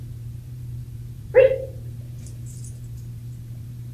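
A dog gives a single short bark about a second in.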